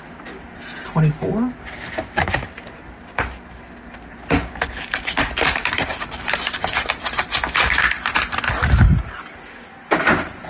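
Hot Wheels blister pack being torn open by hand: the clear plastic blister crackles and clicks and the cardboard card tears in a rapid run of sharp crackles, densest in the middle, with a low thud near the end.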